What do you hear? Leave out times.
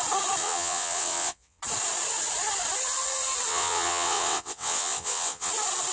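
LiTHELi 40V cordless electric chainsaw cutting through a log, running with a high whine.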